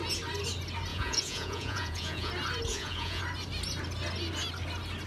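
A flock of caged zebra finches calling together, a dense, continuous chatter of short nasal beeps and chirps, over a steady low hum.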